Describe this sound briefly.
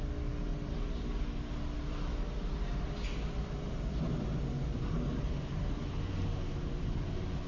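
Steady low rumble and hum of machinery on a ferry's enclosed car deck, heard from inside a slowly moving car, with a few light clicks.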